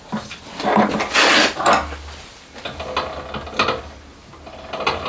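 Handling noises at a milling machine: metal parts clinking, tapping and rustling in scattered short bursts as an optical centering scope is fitted to the spindle and adjusted. The loudest clatter comes about a second in.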